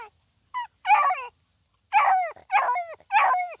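Black and tan coonhound puppies yelping, about six short calls in quick succession, each falling in pitch.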